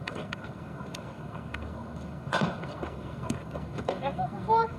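Softball infield practice: a sharp crack with a ringing tail about two and a half seconds in, the sound of a bat hitting a ground ball, then about a second and a half later a smack of the ball into a fielder's glove, followed by a short call from a voice. Lighter knocks fall in between.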